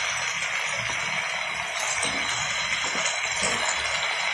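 Steady soft sizzling of green masala cooking in a pan, with prawns and potato pieces resting in it.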